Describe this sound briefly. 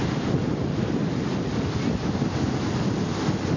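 Ocean surf breaking and washing up the beach, steady throughout, with wind buffeting the microphone.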